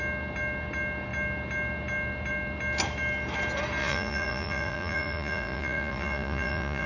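Railway level-crossing warning bell ringing steadily at about three strokes a second while the crossing gates lower, signalling an approaching train. A low rumble runs underneath, and a single sharp click sounds about two and a half seconds in.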